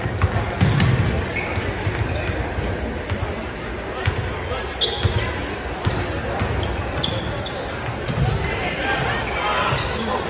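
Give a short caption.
A basketball being dribbled on a hardwood gym floor, repeated thumps under the indistinct voices of spectators and players echoing in the gym.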